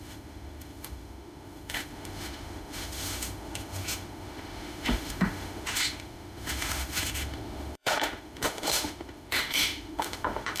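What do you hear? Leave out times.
Soft sounds of a cucumber being prepared on a wooden cutting board: a knife halving it and the seeds scraped out, with a few light knocks.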